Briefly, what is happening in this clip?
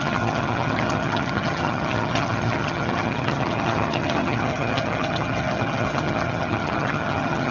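Coconut-milk seafood stew simmering in a pan, bubbling with a steady hiss and many small irregular pops, over a faint steady hum.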